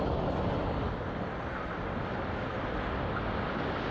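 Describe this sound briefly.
Gulf of Mexico waves breaking and washing up the beach.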